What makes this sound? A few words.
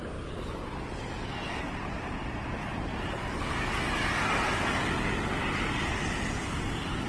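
ocean waves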